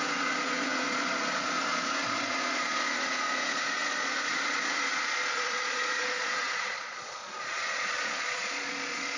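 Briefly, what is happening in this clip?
Steady, loud drone of motor-driven machinery: a constant whine with several tones over a hiss.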